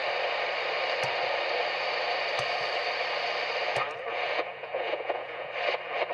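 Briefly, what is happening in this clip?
Realistic TRC-433 CB radio receiving steady band static through its speaker, with the squelch open, as it is stepped up through the channels.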